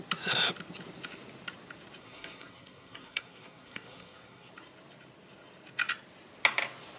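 Small metallic clicks and taps as a jigsaw's blade-guide roller bearing and its retaining screw are worked loose by hand. There is a short cluster of clicks under half a second in, a couple of single ticks in the middle, and two brief clusters near the end.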